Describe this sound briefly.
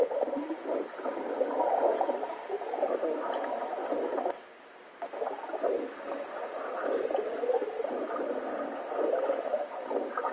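Muffled gurgling and sloshing underwater audio from a swim video, played back through small computer speakers, thin with no deep bass.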